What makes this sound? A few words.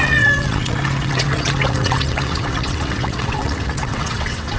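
animal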